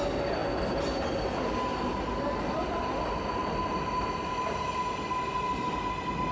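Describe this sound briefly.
New York City Subway 7 train of R188 cars pulling into an underground station and slowing to a stop. Steady wheel-on-rail rumble, with a whine falling in pitch as it slows.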